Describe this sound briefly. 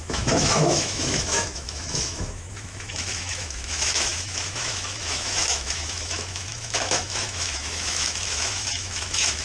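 Cardboard box being handled and a new bicycle wheel pulled out and unwrapped from its plastic bag: irregular crinkling and rustling of plastic and cardboard, with a few sharper crackles.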